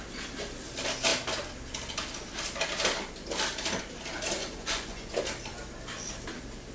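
Rummaging on a shop counter: scattered light clicks, taps and rustles of small objects being moved about and drawers handled during a search for a knife, over a steady low hum.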